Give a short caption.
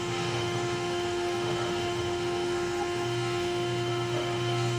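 CNC router spindle running with a steady whine while its engraving bit cuts lines into a wet stone slab.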